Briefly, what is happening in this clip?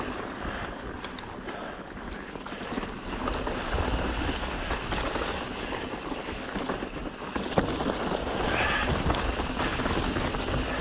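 Wind buffeting the microphone of a rider's camera on a mountain bike, over the rumble of tyres rolling on a dirt trail.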